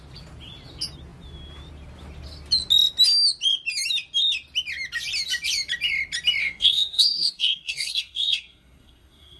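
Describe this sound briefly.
Oriental magpie-robin (kacer) singing in the 'ngetem' style.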